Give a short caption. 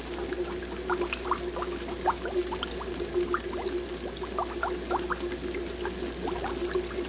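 Aquarium air bubbles rising and breaking at the water surface: a dense, irregular run of small watery plinks and gurgles, over a steady hum.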